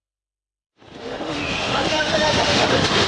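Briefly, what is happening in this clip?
Busy city street traffic heard while riding through it in a bike-taxi.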